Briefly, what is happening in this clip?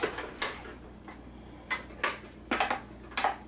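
Irregular knocks and clatter of toys on plastic high-chair trays: wooden peg-puzzle pieces tapping and a plastic pop-up ball toy being pressed.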